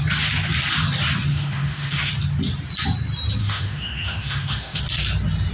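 Light clicks and taps of small kitchen containers and utensils being picked up and set down on a table, over a steady low hum.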